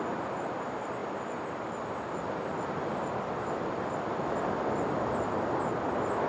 Palaha Sea Walk, Makefu, Niue - Palaha Atmos
June 2012